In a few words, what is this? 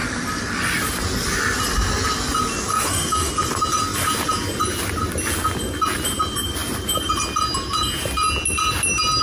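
livestock bell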